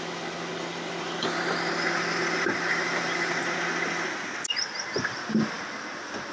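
Car-interior handling sounds as the driver gets ready to step out: a sharp click about two and a half seconds in as the seat belt is released, with rustling of clothes. A low steady hum cuts off about four seconds in, followed by another click and a couple of soft thumps as he shifts toward the door.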